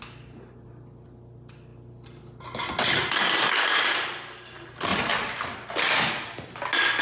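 Winnebago motorhome entry door opened, with a rattly noise lasting over a second about two and a half seconds in, then three footfalls about a second apart as a man steps down out of the doorway. A faint low hum sits underneath.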